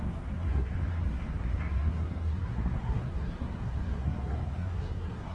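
Car engine idling, a steady low rumble.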